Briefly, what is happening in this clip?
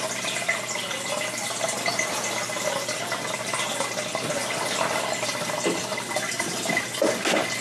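Aquarium air bubbles streaming and trickling, heard faintly underwater, over a steady wavering hum.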